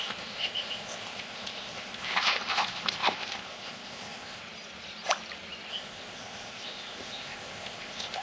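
Water sloshing and splashing around a landing net as a big carp is released from it into the pond, with a short burst of splashes about two seconds in as the fish kicks free. A single sharp click follows a couple of seconds later.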